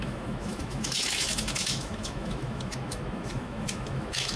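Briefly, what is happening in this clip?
Crisp crinkling and ticking of a small plastic glitter packet as glitter is sprinkled onto slime: scattered ticks.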